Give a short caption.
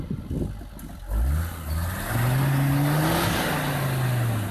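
Mercedes-Benz G-Class off-roader's engine revving under load as it climbs a steep snowy slope.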